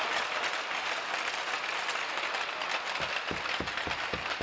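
Arena crowd applauding steadily. A run of about six low knocks comes near the end.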